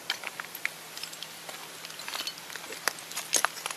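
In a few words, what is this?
footsteps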